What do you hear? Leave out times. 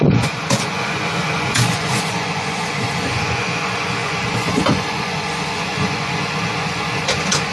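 Steady hum of a ventilation fan, with a few scattered knocks and clicks.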